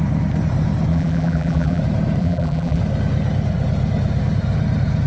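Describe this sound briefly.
Harley-Davidson Street Glide's V-twin engine idling steadily, with a Screamin' Eagle air cleaner on its intake.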